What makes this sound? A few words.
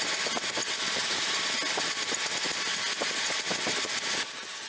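file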